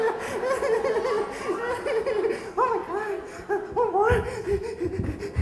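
High-pitched laughter in many short, quick bursts that rise and fall, with a few dull low thumps in the second half.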